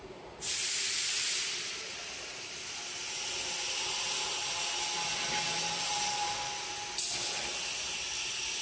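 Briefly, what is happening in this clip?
Double scissor parking lift lowering under hydraulic release.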